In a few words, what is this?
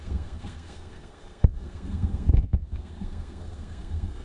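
boiling water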